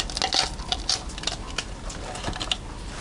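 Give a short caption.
Handling noise as gloved hands take hold of a canvas on a plastic drop cloth.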